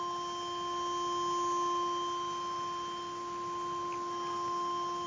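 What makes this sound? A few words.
speaker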